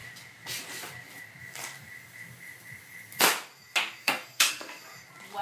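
Compressor-fed homemade air gun fired once, about three seconds in: a loud sudden blast of released air. It is followed by three sharp knocks about a third of a second apart as the capacitor fired from it strikes and bounces about.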